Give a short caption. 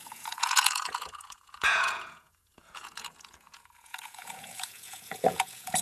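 Carbonated orange soda poured from a plastic bottle into a glass of ice, the pour rising in pitch as the glass fills.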